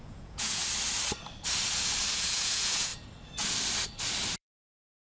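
Compressed-air paint spray gun spraying dope in four trigger pulls of steady hiss, the second the longest. The sound cuts off suddenly about four and a half seconds in.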